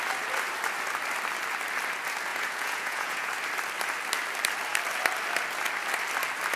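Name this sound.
audience applause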